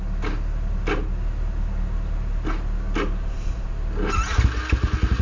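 Yamaha LC135 single-cylinder four-stroke being cranked by its stock electric starter, which the rider calls a bit heavy. The starter turns it over for about four and a half seconds before the engine catches near the end and runs with a fast, loud pulsing beat from its cut GL Racing exhaust.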